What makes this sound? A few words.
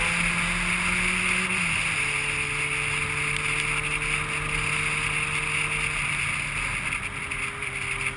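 vehicle engine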